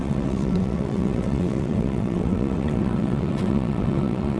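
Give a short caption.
Steady hum of an Airbus A321neo's Pratt & Whitney PW1100G geared turbofan engines at idle thrust while taxiing, heard from inside the cabin, with a few steady tones riding over a low drone.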